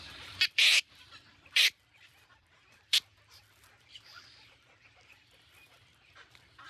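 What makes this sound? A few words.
heron chick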